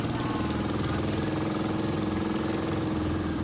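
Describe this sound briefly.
Outrigger fishing boat's engine running under way with a rapid pulsing beat. It holds steady.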